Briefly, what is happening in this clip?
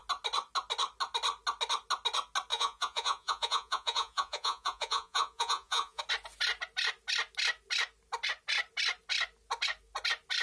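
Caged chukar partridge calling.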